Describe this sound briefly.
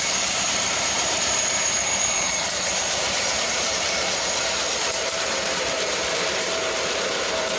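Freight train's diesel locomotives running alongside, heard from a moving car with the window open.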